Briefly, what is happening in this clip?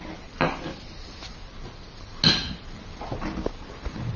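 Laminated wooden domino tiles knocking together as a child stacks them on a table: four sharp clacks.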